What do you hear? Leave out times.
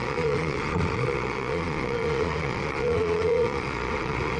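JCB 3DX backhoe loader's diesel engine running steadily under load with a high whine, its pitch dipping briefly several times as the machine works its front loader bucket through wet mud.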